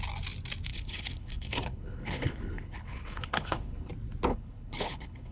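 Small scissors snipping paper in a string of faint, short, irregular cuts with some paper rustling, trimming the white border from a paper cut-out.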